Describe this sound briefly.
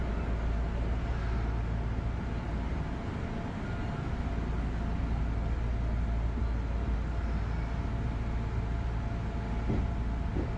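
Electric commuter train running on the Kintetsu Ikoma Line, heard from the driver's cab: a steady low rumble with faint steady motor tones and an occasional click from the wheels on the rail.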